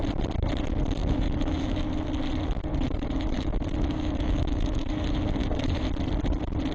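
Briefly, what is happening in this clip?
E-bike riding along a road, heard through a bike-mounted camera: steady tyre and wind rumble with a steady motor hum that dips slightly in pitch later on.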